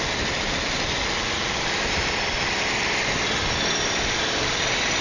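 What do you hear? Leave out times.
Ryu RDH 50 electric demolition hammer chiselling into a reinforced concrete floor.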